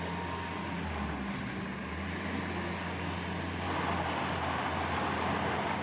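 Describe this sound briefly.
2014 Bobcat S530 skid steer loader's 2.4-litre four-cylinder diesel running steadily as the loader works its bucket and drives on gravel.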